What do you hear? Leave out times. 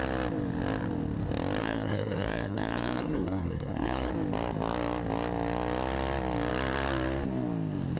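Racing quad (ATV) engine revving hard and easing off again and again, its pitch rising and falling with the throttle and gear changes.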